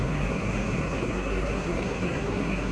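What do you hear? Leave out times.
XPT diesel power car's engine running steadily as it draws the train slowly out of the station.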